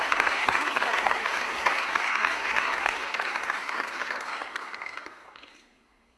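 Audience applauding, a dense clatter of many hands, which dies away between about three and a half and five and a half seconds in and leaves near silence.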